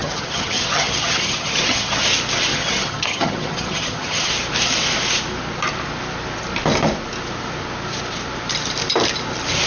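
Coarse Epsom-salt bath-salt mixture being stirred and whisked with a wire whisk in a plastic bowl: a run of gritty scraping swishes, with a sharp knock about six and a half seconds in and a few lighter clicks.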